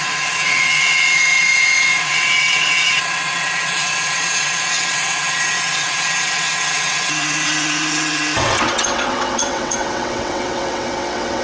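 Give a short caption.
A motor-driven power tool running steadily on work.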